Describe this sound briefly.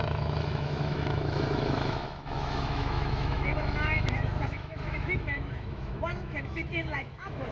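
Steady low engine drone from a low-flying military helicopter and ground vehicles, with people talking over it throughout.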